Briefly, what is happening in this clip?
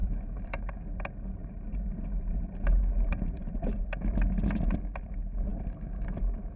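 Mountain bike riding over a gravel trail: tyres crunching and rolling, with the bike's chain and frame rattling in many small clicks and knocks, and a steady low rumble of wind and vibration on the bike-mounted camera's microphone.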